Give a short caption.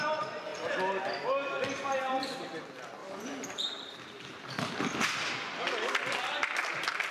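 Futsal play in a large sports hall: players' voices calling out, with short high squeaks of shoes on the wooden floor.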